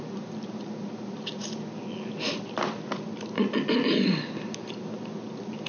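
Close-up chewing and wet mouth sounds of someone eating seasoned crab-leg meat, with a few sharp clicks near the middle. A short run of loud, wet smacking comes about three and a half seconds in.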